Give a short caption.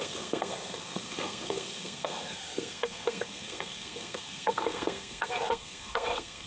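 Irregular sharp clicks and knocks of cooking utensils being handled and stirred.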